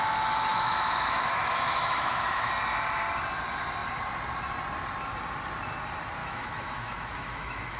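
Model railroad freight train passing. The diesel locomotives' sound, a steady chord of tones, fades out about three or three and a half seconds in. It leaves the steady running noise of the freight cars rolling by, with faint clicking near the end.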